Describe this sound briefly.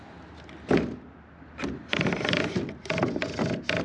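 An old barn door and its mechanism being worked open.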